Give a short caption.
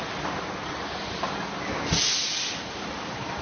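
Automatic bottle-filling machine on a detergent and shampoo line running with a steady machinery noise.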